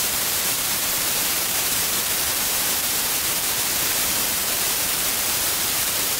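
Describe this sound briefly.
Loud, steady static hiss, even and unbroken, heaviest in the high end, masking any sound of the scene.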